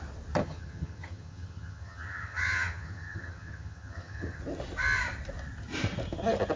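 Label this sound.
crow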